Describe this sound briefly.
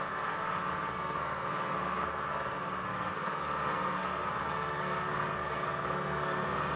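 Detroit Diesel engine of an Al-Jon 400 logger/baler running steadily under the grapple boom's work, with a steady high whine over the engine note.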